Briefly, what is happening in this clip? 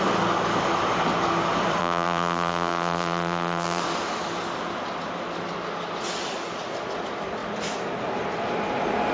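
Slow diesel-hauled work train passing close by: Metro-North GP35R and BL20GH locomotives towing a dead M7A electric railcar pair.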